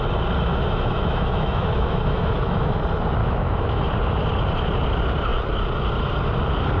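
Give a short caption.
13 hp rental kart's single-cylinder four-stroke engine running continuously at racing speed, heard onboard.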